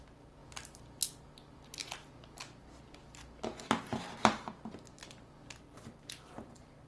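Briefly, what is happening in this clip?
Small sharp clicks, scrapes and crinkles of hand tools and small parts as a smartphone is taken apart by hand.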